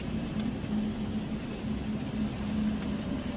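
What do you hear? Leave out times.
Steady rushing noise of a heavy rainstorm over flooded streets, with a steady low hum beneath it.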